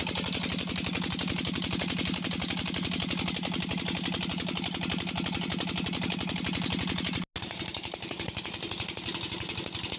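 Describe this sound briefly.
Petter-type single-cylinder stationary diesel engine running steadily with a fast, even beat while it drives a tube well pump.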